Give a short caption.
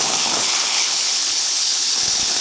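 Luch Profi CUT-50 plasma cutter torch firing at 30 amps: a loud, steady hiss of air and arc.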